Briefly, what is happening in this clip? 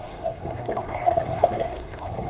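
Underwater recording of scuba divers' exhaled regulator bubbles gurgling in repeated surges over a steady hum.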